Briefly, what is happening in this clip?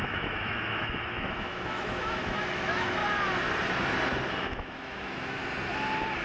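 Thrill boat running fast over open water, its engines droning steadily under rushing wind and spray.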